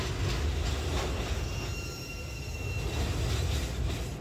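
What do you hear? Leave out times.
Loaded freight train's tank cars rolling past close by, their wheels clattering over the rail joints.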